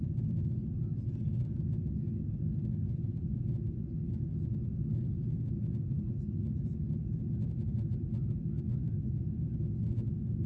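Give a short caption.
Steady low rumble inside the cabin of a Boeing 777-300ER climbing after takeoff: its GE90-115B engines and the airflow over the fuselage, heard from a seat over the wing.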